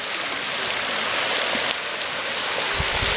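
Waterfall spray pouring down into a shallow rock pool: a steady, even hiss of falling water.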